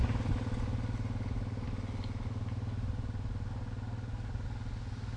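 Motorcycle engine running steadily at an even pitch, close by.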